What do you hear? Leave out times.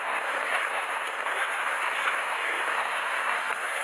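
Sea water washing and splashing over shoreline rocks: a steady, even hiss, with a few faint clicks scattered through it.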